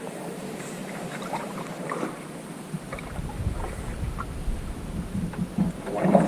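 Canoe paddling: the paddle dips and pulls through calm water with small splashes and drips, and a few light knocks. A louder splash comes near the end.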